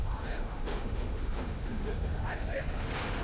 Ribeira Brava, back street in downtown - around the block
(binaural) walking around the backstreets in downtown of Riberia Brava. Sounds comming from different shops, cafes, businesses, radios and workshops.